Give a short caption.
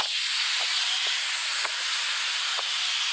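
A steady high-pitched hiss of outdoor background noise, with a few sharp clicks.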